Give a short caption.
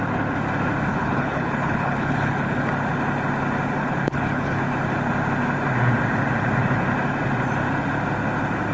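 Crane truck's engine running steadily.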